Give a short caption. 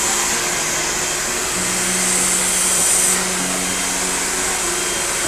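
Handheld hair dryer blowing steadily on hair being brushed.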